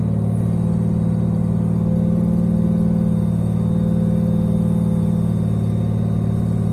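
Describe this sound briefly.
Log truck's diesel engine running steadily to drive the knuckle-boom loader's hydraulics, its note dipping and recovering as the boom takes the load.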